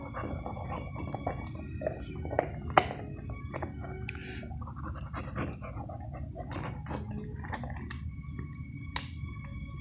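Dog gnawing a rawhide chew: irregular crunching and clicking of teeth on the hide, with a few sharper cracks, the loudest about two and a half seconds in and another near the end.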